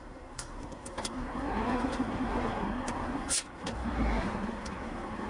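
Compressed air hissing from a hand blow gun as it blows out the passages of a four-cylinder motorcycle carburetor bank, with a short break about three and a half seconds in and a few light clicks.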